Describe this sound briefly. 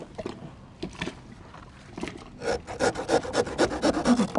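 Small hand saw cutting through a stalk of sugarcane with rapid back-and-forth strokes, in two bouts.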